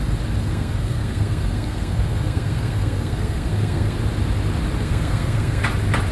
Lane, Mínshēng Rd, Danshui District - Air-conditioned pool
New Taipei City, Taiwan, 8 November 2012, 11:31